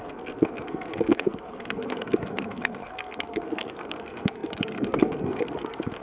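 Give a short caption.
Underwater ambience picked up by a camera: a muffled, steady water hum full of small clicks and crackles.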